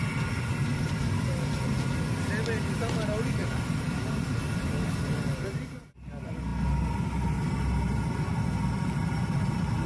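Steady outdoor street ambience: traffic and engine rumble with background voices. The sound drops out briefly about five and a half seconds in and comes back with a heavier low rumble.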